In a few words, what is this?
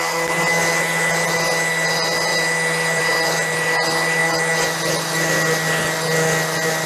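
orbital sander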